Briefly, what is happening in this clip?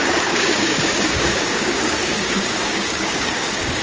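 A small stream running over flat rock slabs, the water splashing down low cascades in a steady rush.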